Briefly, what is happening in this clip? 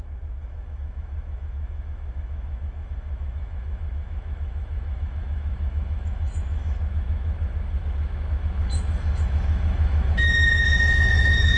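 GE C36-7 diesel-electric locomotive approaching, its deep engine rumble growing steadily louder.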